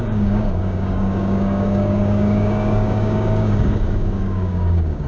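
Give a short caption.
A car's engine heard from inside the car as it is driven hard round a track: the revs climb under acceleration and drop sharply at each gear change.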